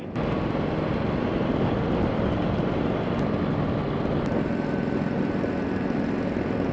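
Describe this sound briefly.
Kawasaki sport bike's engine accelerating away through several upshifts, its pitch climbing and dropping back with each gear change.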